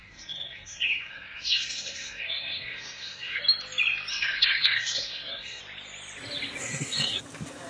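Small birds chirping, many short high calls and trills overlapping. About six seconds in, a steady outdoor hiss joins them.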